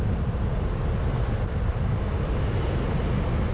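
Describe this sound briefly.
Steady rush of wind and road noise from a motorcycle underway, with a faint steady hum.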